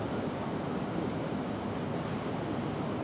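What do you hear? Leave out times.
Steady rushing background noise of an open-air court.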